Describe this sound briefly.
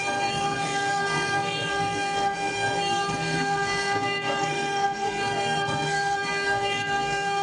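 Twitte CNC-1325 milling router at work.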